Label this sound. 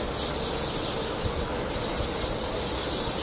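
cricket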